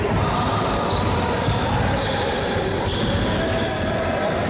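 Echoing sports-hall hubbub: many children's voices overlapping, with basketballs bouncing on the court.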